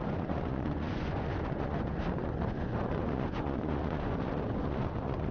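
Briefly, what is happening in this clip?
Steady, loud wind rush over the microphone of a KTM Duke 250 held near its top speed at about 142 km/h, with the motorcycle's running noise mixed in beneath it.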